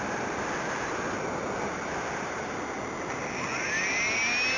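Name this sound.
model aircraft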